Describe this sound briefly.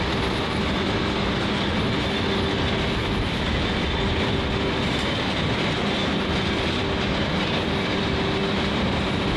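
Container freight train's loaded flat wagons rolling past, a steady loud rumble and clatter of wheels on rail, with faint high wheel squeal coming and going.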